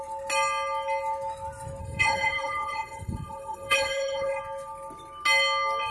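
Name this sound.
locomotive bell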